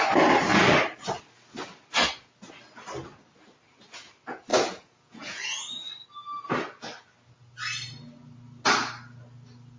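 A man clears his throat and coughs, then scattered light knocks and a few short squeaks as he gets up from his chair and moves away. A faint low hum comes in near the end.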